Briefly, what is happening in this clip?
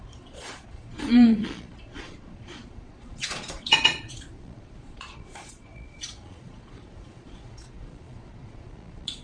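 Scattered small clicks and taps of a knife and fingers against a plate while cream cheese is spread into jalapeño halves, with mouth sounds of chewing.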